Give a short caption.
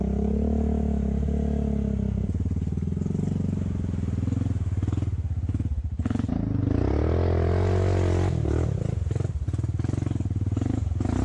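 Honda ATV's single-cylinder four-stroke engine running as it is ridden, its pitch rising and falling with the throttle.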